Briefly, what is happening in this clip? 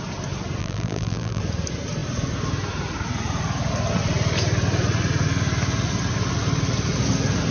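A motor vehicle's engine hum, low and steady, growing louder throughout.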